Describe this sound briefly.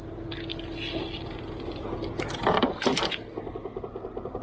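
Steady hum of a boat engine running.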